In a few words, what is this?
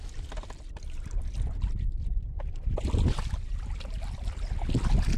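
wind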